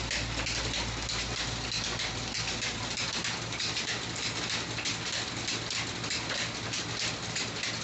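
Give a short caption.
A 25 HP electric motor and its flat-belt line-shaft drive turning a stone flour mill.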